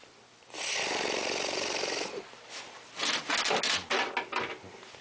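A child making helicopter noises with his mouth: a steady, rapidly rattling breathy sound for about a second and a half, then a string of short, rough, louder bursts.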